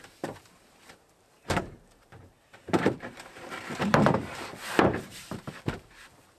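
Wooden bed-platform panels in a truck-bed camper being lifted, slid and set down: a series of knocks and scrapes, the sharpest knock about one and a half seconds in and a busier run of them in the second half.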